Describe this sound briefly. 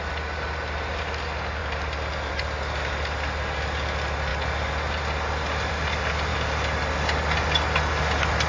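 Large Fendt tractor's diesel engine running steadily while it pulls a tillage implement through corn stubble.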